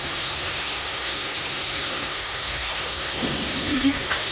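Eggs and mushrooms frying in a hot pan, a steady sizzle.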